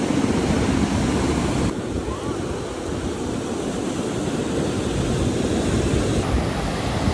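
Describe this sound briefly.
Ocean surf breaking and washing up the sand in a steady wash, with wind rumbling on the microphone.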